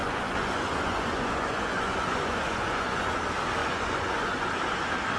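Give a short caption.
Long intermodal freight train, its wagons loaded with swap bodies and semitrailers, passing close by.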